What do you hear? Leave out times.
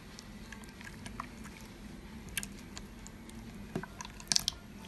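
Hands kneading and squishing slime: quiet sticky squelching broken by a few short pops and clicks.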